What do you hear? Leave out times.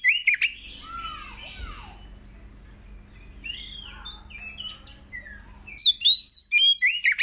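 Oriental magpie-robin singing in an agitated, aggressive way.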